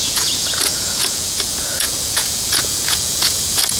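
Wooden pepper mill being twisted to grind peppercorns, giving a string of short, dry clicks about two or three a second.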